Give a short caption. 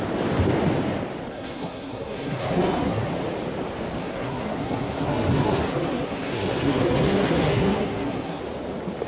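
Ocean surf.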